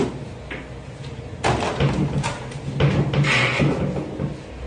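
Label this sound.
dough slapping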